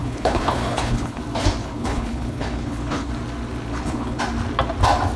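Spatula stirring and scraping fried rice in a wok: irregular scrapes and taps, roughly one every half second, over a steady low hum.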